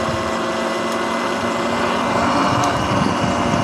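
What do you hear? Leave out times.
Sur-Ron X electric dirt bike pulling away.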